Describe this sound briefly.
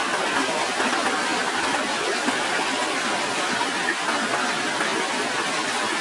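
Small waterfall pouring over rocks into a forest stream: a steady, loud rush of water, with hands splashing in the falling water.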